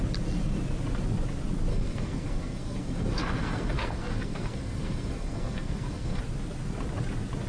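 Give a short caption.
Cabin noise of a Hyundai Tucson JM with its 2.0-litre petrol four-cylinder driving on a gravel road: a steady low rumble of tyres and engine.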